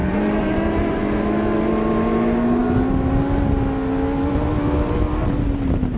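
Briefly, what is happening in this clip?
A dwarf race car's motorcycle engine heard from inside the car, at racing speed on a dirt oval. The pitch climbs steadily along each straight.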